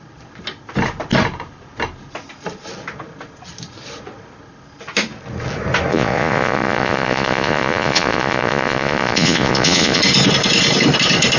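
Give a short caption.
Scattered knocks and clicks as a wood lathe is set up with a river birch blank.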